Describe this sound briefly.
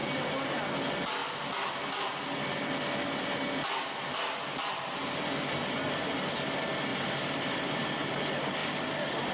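Wheat-straw pellet production line running: loud, steady machinery noise with a few steady whining tones.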